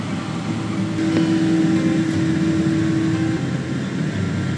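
Steady airliner cabin noise from the jet engines and air conditioning as the plane taxis before takeoff, a low hum with a steady tone that comes in about a second in and drops out a couple of seconds later.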